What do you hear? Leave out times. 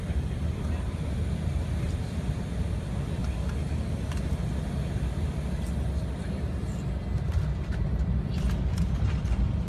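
Jet airliner cabin noise during landing: a steady, loud low rumble of engines and airflow on short final.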